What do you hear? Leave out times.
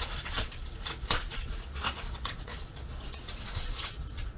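Foil trading-card pack wrappers crinkling and tearing as packs are handled and ripped open by hand: a run of irregular sharp crackles.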